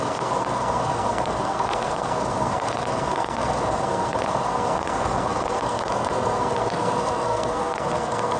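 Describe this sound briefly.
Cessna 182 Skylane's single piston engine and propeller running steadily, heard inside the cabin on final approach and touchdown.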